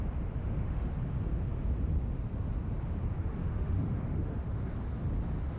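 Strong wind buffeting the microphone as a steady low rumble, over the sound of rough surf breaking.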